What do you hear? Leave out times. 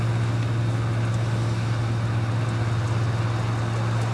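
Microwave oven running: a steady low electrical hum with fan noise.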